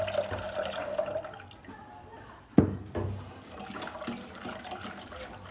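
Milk poured from a plastic bottle into a stainless steel saucepan for about two seconds, then a single sharp knock about two and a half seconds in, followed by a plastic whisk stirring the milk and custard mix in the pan.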